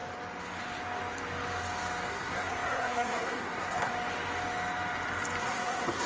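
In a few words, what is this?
machine hum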